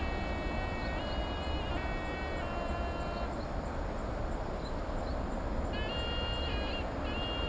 金獅步道, Hukou Township, Hsinchu County - Near high-speed railroads
Near high-speed railroads, traffic sound, birds, Suona
Hsinchu County, Taiwan, 12 August 2017